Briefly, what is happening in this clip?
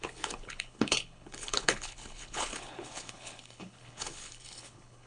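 Hands opening and handling small cardboard boxes: the packaging crinkling and tearing, with scattered light taps and scrapes of boxes on the table.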